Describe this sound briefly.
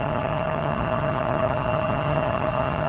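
Jet airliner engines running: a steady whine over a broad rumble.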